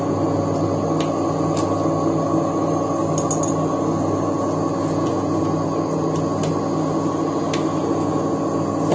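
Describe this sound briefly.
Steady hum with several fixed tones from an induction cooktop heating a pan, with a few faint clicks scattered through it.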